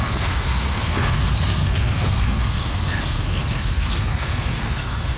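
A string of short, high chirping calls, several a second, over a steady low rumble.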